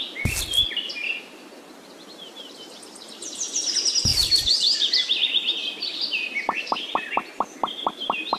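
Birdsong of chirps and trills, with two short thuds about half a second and four seconds in. Near the end a quick even run of short plopping pops begins, about four a second.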